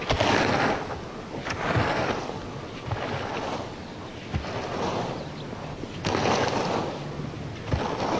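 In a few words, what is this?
rake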